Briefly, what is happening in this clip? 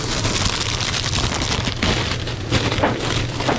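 Restaurant kitchen noise: a steady hiss dotted with many small crackles and clicks over a low hum.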